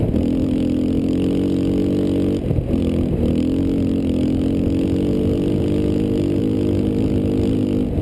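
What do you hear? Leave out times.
ATV engine running hard at fairly steady high revs as the quad is ridden fast over a dirt trail.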